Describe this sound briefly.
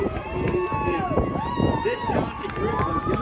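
Crowd of spectators cheering and calling out, many high voices overlapping, some held in long calls that rise and fall.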